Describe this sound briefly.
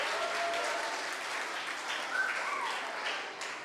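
Audience of school pupils applauding, with a few voices calling out over the clapping.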